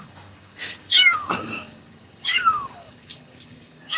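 Young kitten mewing: a few short, high-pitched cries, each falling in pitch.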